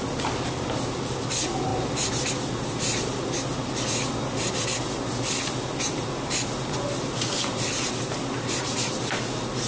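Felt-tip marker drawn across a large sheet of paper in lettering strokes: a steady run of short rubbing strokes, a few a second, with brief pauses between letters.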